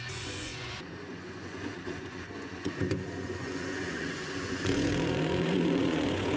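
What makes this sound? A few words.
drill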